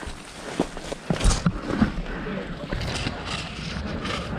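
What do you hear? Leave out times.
Leaves and twigs rustling and snapping as someone pushes into dense undergrowth and handles gear.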